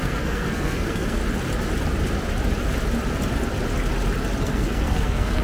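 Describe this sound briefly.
Steady city street ambience: an even background of traffic rumble with no distinct events.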